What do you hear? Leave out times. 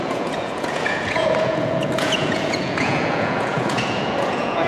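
Badminton rackets hitting a shuttlecock during rallies, sharp cracks coming irregularly throughout, echoing in a large sports hall over a constant background of players' voices.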